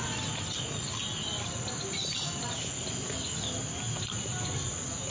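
Outdoor garden ambience: a steady high-pitched drone of insects with scattered bird chirps, and a couple of sharp clicks about two-thirds of the way through.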